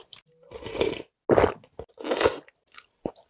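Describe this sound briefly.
Close-miked eating sounds: broth sipped from a spoon and chewing.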